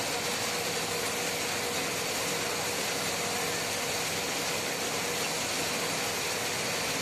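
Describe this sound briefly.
Steady engine and road noise of a vehicle cruising at speed on a smooth highway, with a constant hum running through it.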